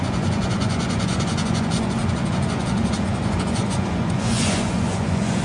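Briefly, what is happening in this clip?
Pencil tip working on paper in quick light touches, a dense run of small scratchy ticks.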